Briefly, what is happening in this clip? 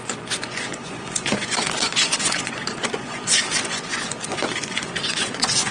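Metal nail stamping plates in their plastic packaging being handled and slid into the slots of a storage pouch: a steady run of crinkles, rustles and light clicks.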